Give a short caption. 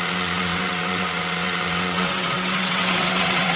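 Small DC motor spindle of a desktop CNC router running steadily at speed, with the stepper motors whirring as the carriage travels across the workpiece.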